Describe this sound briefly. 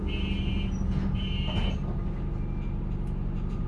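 Alexander Dennis Enviro400 double-decker bus's diesel engine running as the bus drives, heard from the upper deck, with clicks and rattles from the body.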